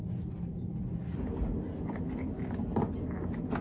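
A small puppy chewing and biting at a cardboard dog advent calendar box, with scattered crunches and crackles starting about one and a half seconds in, and two sharper clicks near the end.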